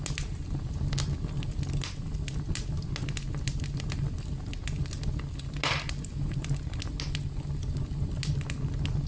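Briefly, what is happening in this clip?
Campfire crackling: a steady low rumble of burning wood with frequent small crackles and three louder pops.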